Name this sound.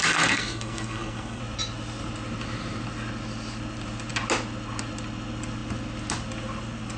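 pry tool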